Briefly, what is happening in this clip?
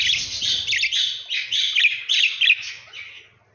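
Budgerigars chattering, a fast, high twittering of many short chirps that runs on with only brief pauses.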